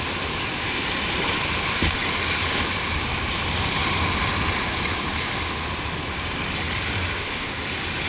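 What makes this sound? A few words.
river rapids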